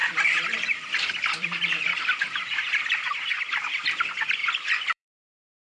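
A large flock of young broiler chickens peeping and chirping together in a dense, continuous chatter. The sound cuts off abruptly about five seconds in.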